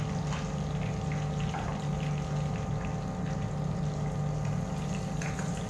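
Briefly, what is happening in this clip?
Fish frying in shallow oil in a pan: a steady sizzle with scattered small crackles and pops, over a constant low hum.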